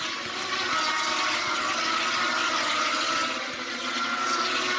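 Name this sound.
racing motorcycle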